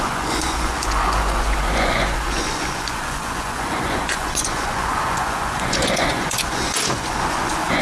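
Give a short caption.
Metal keys and a pin-tumbler lock cylinder clinking and clicking as the cylinder is handled and taken apart with its key, with scattered sharp metallic clicks.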